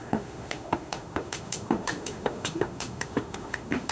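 Sharp hand claps and body slaps of a step routine, about five a second in a quick, uneven beat.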